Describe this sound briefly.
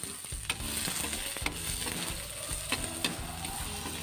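Chopped garlic and red onion sizzling in hot oil in a nonstick pan as a spatula stirs them, with several sharp taps and scrapes of the spatula against the pan.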